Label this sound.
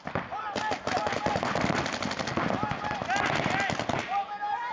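paintball gun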